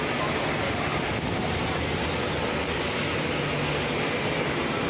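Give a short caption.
Double-decker bus driving through a covered underpass, heard from the upper deck: a steady rumble of engine and road noise.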